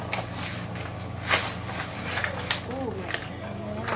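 Cardboard-and-plastic blister packs of toy die-cast cars being handled and pried open: a few sharp crinkles and clicks of the packaging.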